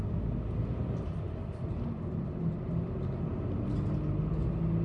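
Nishitetsu city bus heard from inside the cabin while driving: a steady engine and road rumble, the engine note rising a little and growing louder near the end.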